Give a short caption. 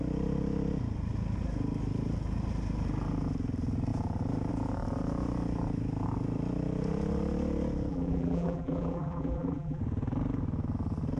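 Dirt bike engine running hard along a wooded trail, its pitch rising and falling repeatedly as the rider works the throttle and gears.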